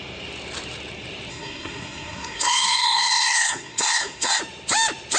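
Pneumatic strapping tool's air motor tensioning a strap around a bale: a loud whine for about a second, sagging slightly in pitch, then four short bursts of the motor.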